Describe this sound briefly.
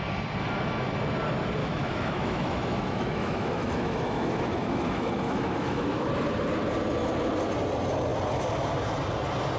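Boeing 737-800 jet airliner landing: steady, loud jet noise from its CFM56-7B turbofans through the touchdown and roll-out, with a faint high whine above it.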